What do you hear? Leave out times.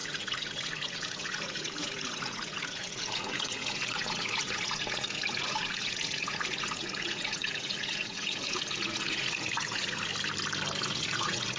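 Water trickling and splashing steadily from a terrarium's small pump-driven waterfall, over a steady low hum.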